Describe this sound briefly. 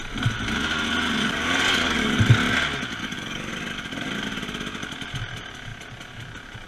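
Husaberg TE300 two-stroke single-cylinder enduro bike being ridden, its engine revving up and down in repeated bursts.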